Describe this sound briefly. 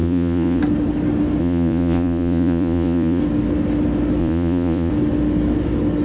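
JCB backhoe loader's diesel engine running steadily under load with an even drone as the backhoe digs.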